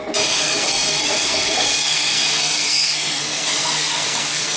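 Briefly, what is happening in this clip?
Hollow-core chipboard production machinery running.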